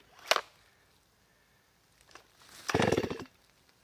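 Stihl MS250 two-stroke chainsaw's recoil starter pulled twice, right at the start and again about three seconds in. Each pull is a brief whirr of the engine turning over without starting, with a short clack just after the first pull.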